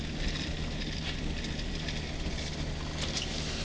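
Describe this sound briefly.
Truck engine running steadily as the truck drives, heard from inside the cab.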